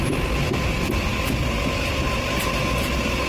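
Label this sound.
workshop noise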